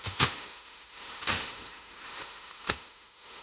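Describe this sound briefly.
Machete chopping and slashing through undergrowth as brush is cleared by hand.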